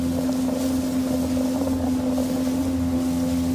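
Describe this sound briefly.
Outboard motor running at a steady, unchanging speed, with the boat underway.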